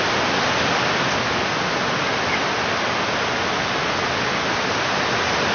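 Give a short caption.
Heavy rain pouring down in a steady, even hiss, with no thunderclap.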